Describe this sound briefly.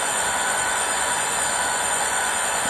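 Brushless direct-drive hub motor (60V 2000W) spinning an unloaded 26-inch rear wheel at speed: a steady electric whine with several high tones over a rushing whir.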